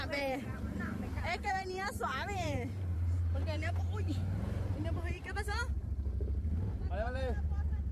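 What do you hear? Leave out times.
Pickup truck's engine and tyres making a steady low rumble on a dirt track, heard from the open bed. Bursts of voices and laughter from the riders come over it.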